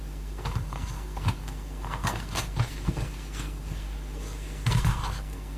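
Light, scattered clicks and taps of small metal lock-picking tools being handled while a wider tension tool is sought, with one louder knock about five seconds in.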